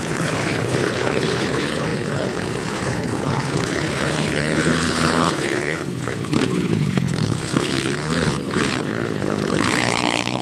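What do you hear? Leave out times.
Several small four-stroke pit bike engines racing together, their pitches overlapping and rising and falling as the riders rev up and back off through the jumps and corners.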